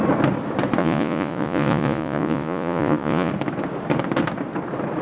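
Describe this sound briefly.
Continuous fireworks barrage: many sharp cracks and bangs in quick, uneven succession over a steady rumbling crackle, with no let-up.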